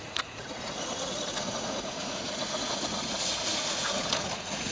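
Radio-controlled monster truck driving over rough dirt, heard as a faint, steady whir of its motor and tyres, with a sharp click about half a second in.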